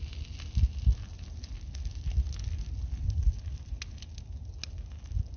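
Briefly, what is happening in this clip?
Egg frying in a small pan over a wood-burning camp stove.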